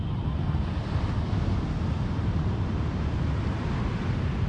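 Surf breaking and washing up a sandy beach, with wind rumbling on the microphone.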